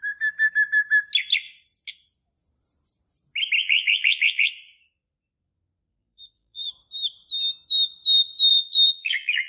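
Small caged songbird singing two phrases of rapid, evenly repeated notes, each phrase a string of trills that jump from one pitch to another, with a pause of about a second and a half between them.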